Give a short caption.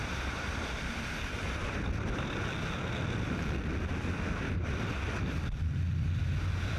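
Loud, steady freefall wind rushing over a helmet camera's microphone.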